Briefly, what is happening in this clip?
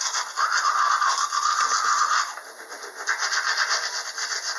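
Manual toothbrush scrubbing teeth.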